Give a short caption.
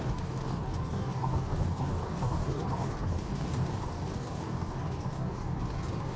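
Steady low rumble of tyres on a wet highway from a 2023 Tesla Model Y, an electric car with no engine note, with the hiss of rain over it.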